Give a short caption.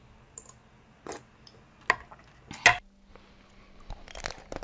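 Close-up eating sounds: jelly sucked and chewed out of plastic test tubes, with scattered sharp clicks.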